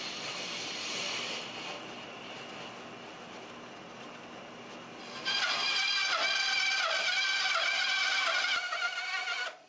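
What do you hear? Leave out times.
Bandsaw running and cutting through a 2x6 pine board.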